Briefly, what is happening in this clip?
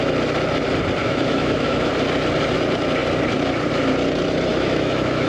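Coleman CT200U mini bike's 200cc single-cylinder four-stroke engine running steadily while riding.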